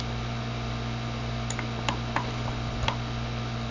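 About five faint, scattered clicks of a computer mouse over a steady low electrical hum.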